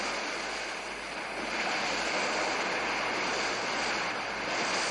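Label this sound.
sea waves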